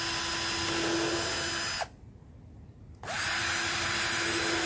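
Cordless drill boring through the wooden side bar of a beehive frame: it runs steadily for about two seconds, stops, and spins up again about a second later to drill the next hole.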